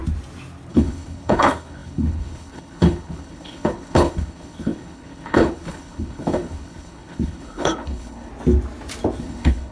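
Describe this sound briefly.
Wooden rolling pin working pizza dough on a floured countertop.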